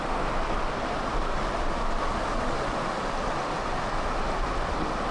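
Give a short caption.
Steady rush of a mountain stream's flowing water, an even hiss with no change in strength.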